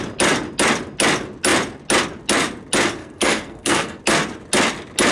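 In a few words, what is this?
hammer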